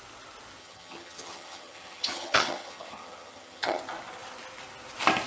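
A wire skimmer clinking against the frying pan and plate as a fried samosa is lifted out of the oil: about four short, light metallic taps, the loudest about two and a half seconds in.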